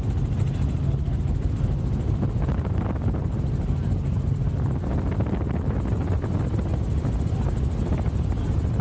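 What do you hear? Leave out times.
Helicopter in flight heard from inside the cabin with the doors off: a loud, steady drone of rotor and engine mixed with rushing wind.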